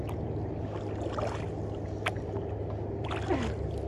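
Kayak paddling: a double-bladed paddle pulling through calm lake water, with two swishing strokes, about one and a half seconds in and again about three and a half seconds in, and a few sharp ticks, over a steady low rumble.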